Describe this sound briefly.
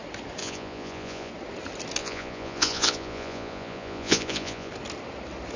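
Irregular snaps, crackles and crinkling of dry kindling being handled and broken while a wood fire is being lit.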